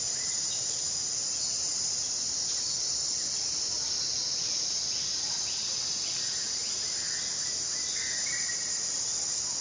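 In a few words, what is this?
insects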